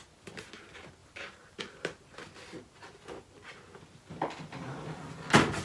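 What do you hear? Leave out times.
A cardboard presentation box being opened and handled: scattered light taps and rustles.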